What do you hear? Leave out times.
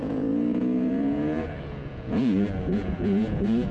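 Yamaha YZ250 two-stroke dirt bike engine being revved up and down in quick throttle blips while riding.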